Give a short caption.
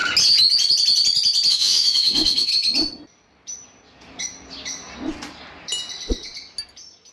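A flock of Fischer's lovebirds chattering in high, rapid chirps and squeaks.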